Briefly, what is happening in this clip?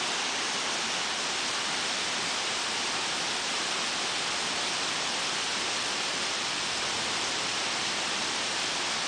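Heavy thunderstorm downpour hissing steadily.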